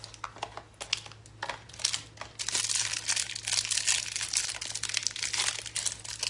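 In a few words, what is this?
plastic bag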